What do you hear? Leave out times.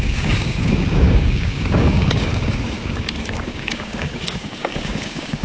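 Wind buffeting the microphone over the rumble and rattle of a bicycle rolling down a rough trail, with scattered clicks and knocks.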